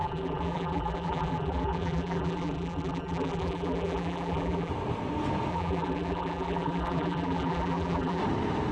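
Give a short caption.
Wind rushing over a GoPro's microphone and tyre noise from a bicycle rolling on the road, with a steady hum under the rush.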